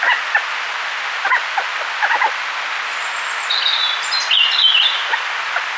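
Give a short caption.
A badger scratching and rustling in dry leaves and soil at a sett entrance.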